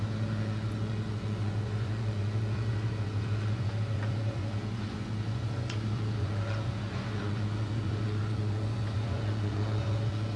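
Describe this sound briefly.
A steady low mechanical hum, like a fan or motor running.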